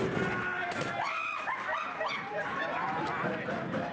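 Several voices shrieking and crying out in panic, high and overlapping, with a sharp knock about a second in.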